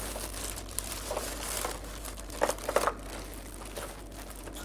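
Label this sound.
plastic wrap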